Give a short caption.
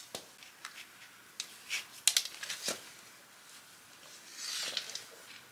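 Scattered light clicks and taps of small objects being handled.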